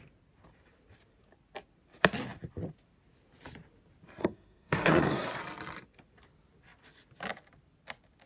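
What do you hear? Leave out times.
Embroidery needle and wool thread worked through cloth in a hoop.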